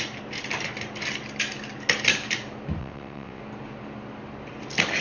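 Light plastic clicking and rattling, irregular, in a cluster over the first two and a half seconds, then a single sharp click near the end.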